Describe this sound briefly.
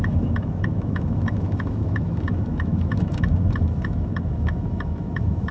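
Engine and road noise inside a Mini hatchback's cabin while driving.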